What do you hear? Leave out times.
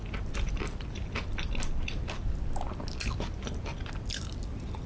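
Close-miked chewing of cheese-sauce-covered loaded fries, with frequent small clicks of the mouth and food.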